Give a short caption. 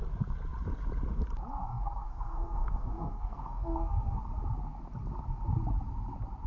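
Muffled underwater rumble and water movement heard through a submerged camera.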